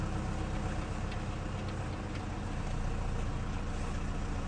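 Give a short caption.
IHC 745 tractor's four-cylinder diesel engine running, heard from inside the cab while the tractor is driven slowly.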